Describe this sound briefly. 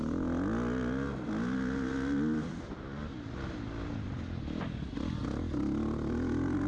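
Husqvarna FC 250's single-cylinder four-stroke engine revving hard under way, its pitch climbing and dropping again and again as the bike accelerates and slows through the track, with brief dips in the engine sound a few times.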